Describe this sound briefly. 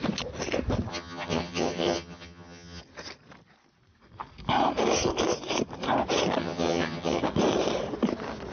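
Loud eating sounds, slurping and chewing a mouthful of spicy food with rice from a bowl, with chopsticks clicking on the bowl.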